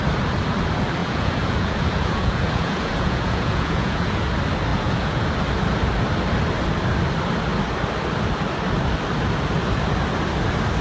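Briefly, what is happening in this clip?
Steady rush of Victoria Falls at low water, pouring into its gorge, with wind buffeting the microphone.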